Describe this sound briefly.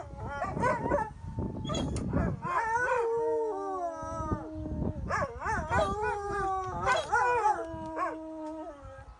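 Two dogs howling together in long, wavering howls that overlap, break off and start again, set off by a passing fire truck's siren.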